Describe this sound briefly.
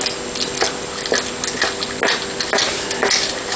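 A cat chewing raw meat and bone.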